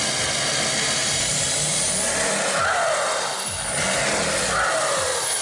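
2014 Ford F-250's 6.7-litre Power Stroke turbo-diesel V8, running on a programmer at its maximum setting with bigger injectors, heard right at the exhaust tip: it runs steadily and is revved up twice, the pitch rising and falling back each time.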